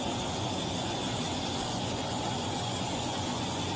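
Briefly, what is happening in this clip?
F/A-18's twin jet engines running at a steady, unchanging level, heard from inside the cockpit while the jet waits on the carrier deck before launch.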